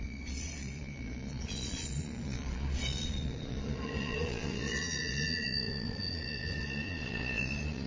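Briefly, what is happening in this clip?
Double-stack intermodal freight cars rolling past on steel wheels.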